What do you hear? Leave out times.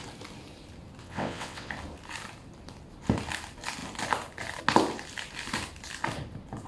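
Black plastic wrapping around a cardboard box being cut with scissors and pulled off, crinkling and crackling in irregular bursts with short sharp snips and clicks.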